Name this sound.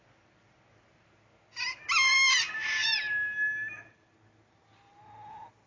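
rooster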